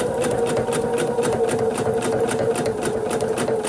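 Husqvarna Viking sewing machine running steadily, its needle clicking in a rapid even rhythm over the motor's hum, as it stitches an outline along the edge of a fused appliqué piece.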